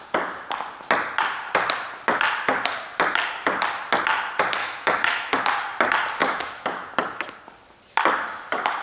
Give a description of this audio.
Table tennis training. We miss it in lockdown ...